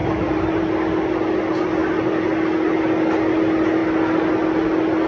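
A steady machine hum: one constant tone held over a low, even rushing noise, with a couple of faint ticks.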